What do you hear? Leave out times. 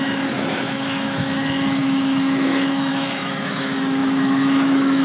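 Control-line stunt model aircraft's motor running steadily with a droning hum that swells and fades slowly as the model circles the flyer.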